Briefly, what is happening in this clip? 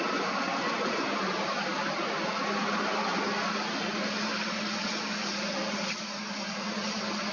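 Heavy diesel machinery running steadily: a Hyundai dump truck's engine and hydraulic hoist holding the bed raised as it tips out soil, with a bulldozer working nearby.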